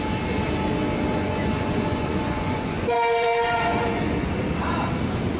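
Empty car-carrier freight wagons rolling past fast, a steady rumble of wheels on the rails. About three seconds in, a train horn blows once for about a second, louder than the passing wagons.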